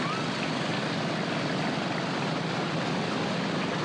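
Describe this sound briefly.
Small engines of a line of miniature motorized cars running steadily as they drive past, making one continuous engine drone.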